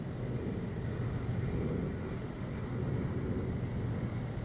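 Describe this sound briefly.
Steady outdoor background noise: a low rumble under a constant high hiss.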